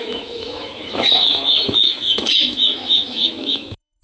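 A bird chirping in a quick run of short, high, evenly spaced chirps, about four or five a second. Right at the end a loud steady hiss suddenly cuts in.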